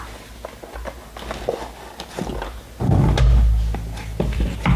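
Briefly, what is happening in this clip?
Cardboard card boxes, a foam insert and hard plastic card cases being handled on a table: scattered light clicks, taps and scuffs.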